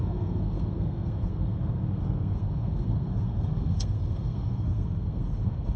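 Steady low rumble of vehicle noise, with a single brief click about three and a half seconds in.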